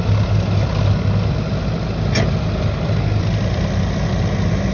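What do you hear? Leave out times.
Backhoe loader diesel engines running steadily at a low, even hum.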